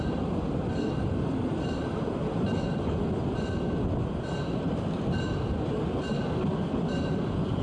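Lößnitzgrundbahn 2-10-2 narrow-gauge steam train running along a street, heard from an open carriage, with wind buffeting the microphone. A short ringing note repeats evenly, about three times every two seconds.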